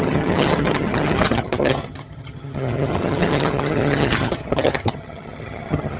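Handling noise of a camera being moved about and knocked against surfaces: irregular knocks, clicks and scrapes over a steady background rumble, going quieter twice.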